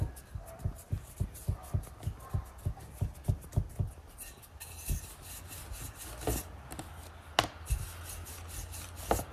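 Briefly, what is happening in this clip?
Dough being flattened and rolled out with a wooden rolling pin on a board.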